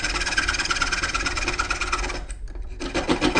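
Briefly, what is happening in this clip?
Coping saw cutting through a laminated wooden board with fast, short rasping strokes, taking out a small triangle of an inside notch.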